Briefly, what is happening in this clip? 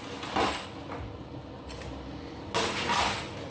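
Metal clattering as pieces of oven-dried meat are tipped and scraped from a metal baking tray into a stainless steel soup pot and the pot lid is taken off: a string of irregular sharp clanks and knocks over a low steady hum.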